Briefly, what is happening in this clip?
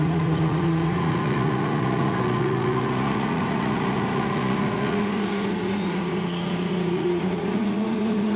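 Dodge Ram pickup's Cummins inline-six turbodiesel under full load pulling a sled.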